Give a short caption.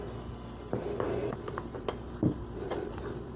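Metal spoon stirring crumbly cornstarch dough in a bowl: soft scrapes and scattered light clicks of the spoon against the bowl.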